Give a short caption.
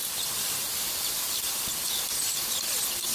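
Scattered light clicks, taps and scrapes of a Prestige induction stove's plastic casing, wiring connectors and coil being handled and fitted back together, over a steady hiss.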